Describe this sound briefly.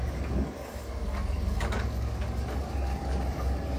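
Caterpillar mini excavator's diesel engine running steadily while its hydraulics dig soil.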